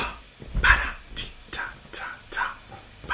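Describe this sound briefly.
A man whispering softly: short, breathy, voiceless syllables with gaps between them.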